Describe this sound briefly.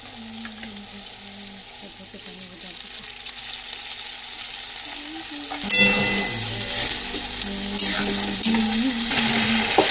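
Ground tomato, cumin and green-chili paste sizzling as it fries in hot mustard oil in a kadhai.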